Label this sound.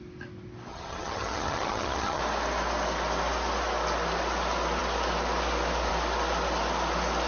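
shower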